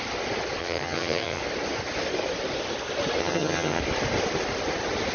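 Sea surf breaking and washing over a rocky shore, a steady rushing wash that swells louder a little past the middle as a wave breaks.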